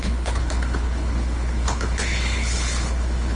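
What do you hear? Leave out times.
Fingers typing on a computer keyboard.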